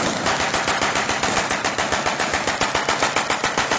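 Machine gun firing a long, continuous burst of blanks: a fast, even rattle of shots.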